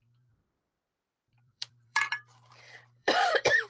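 A woman coughing a few times, starting about halfway in, with the two hardest coughs close together near the end; she puts the cough down to her asthma being bad today.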